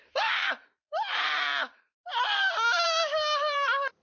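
A person wailing in a high, crying voice: three cries, two short ones and then a long, wavering one that breaks off at the end.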